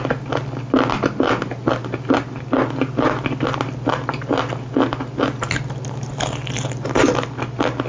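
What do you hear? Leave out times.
Close-miked chewing and biting of crispy sauce-glazed fried chicken wings.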